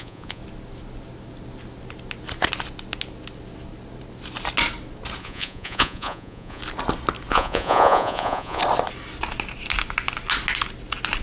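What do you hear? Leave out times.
Knife packaging being opened by hand: irregular rustling, crinkling and tearing of wrapping, with scattered sharp clicks and taps, coming in several spells with short lulls between them.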